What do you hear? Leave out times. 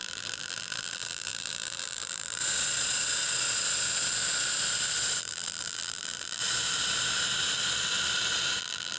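Small electric motor and gear train spinning a machined aluminium gyro wheel at high speed: a steady high-pitched whine made of several tones, growing a little louder as the wheel speeds up.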